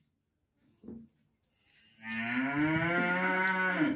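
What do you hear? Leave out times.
A cow mooing.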